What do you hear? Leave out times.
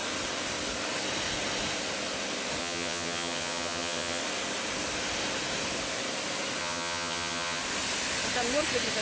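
Pressure washer running continuously: a steady, loud hiss of high-pressure water spray with a faint whine from the machine.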